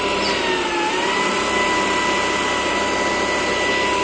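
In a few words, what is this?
electric motor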